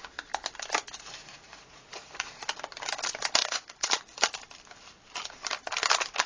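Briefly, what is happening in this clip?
A 1960 Kellogg's Rice Krispies individual-serving cardboard box being torn open along its perforations, with its wax-paper lining crinkling.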